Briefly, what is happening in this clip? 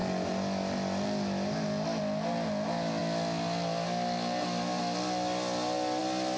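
Chevrolet square-body 4x4 pickup's engine at full throttle, pulling a weight-transfer sled in a truck pull.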